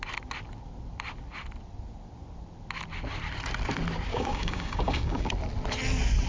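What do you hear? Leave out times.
Handling noise from fishing gear on a kayak: irregular scraping and clicking over a low rumble.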